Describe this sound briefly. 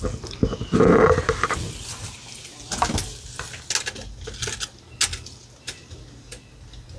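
Soft rustling and scattered small clicks and taps of hands lifting sliced onions off a paper towel and dropping them into a foil-lined cast iron Dutch oven onto sliced potatoes.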